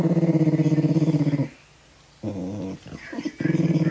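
Small dog growling while being petted: one long low growl, a short one about two and a half seconds in, then another long growl starting near the end.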